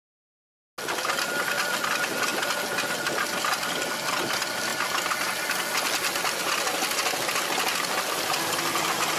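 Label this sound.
tractor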